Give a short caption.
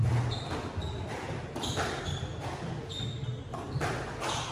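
Squash rally.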